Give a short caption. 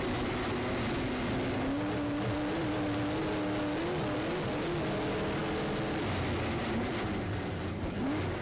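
Off-road racing trophy truck's engine heard onboard at high revs, its pitch repeatedly climbing and dropping with the throttle over a steady rush of road noise.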